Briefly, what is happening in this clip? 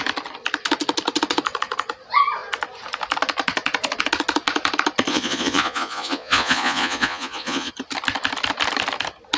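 Fast, continuous typing on a budget plastic-cased K28 mechanical keyboard: dense clacking of the mechanical key switches, broken by a few brief pauses.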